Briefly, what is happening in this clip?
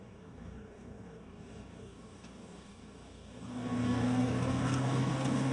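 Tractor engine running with a Berti TA/M flail verge mower working.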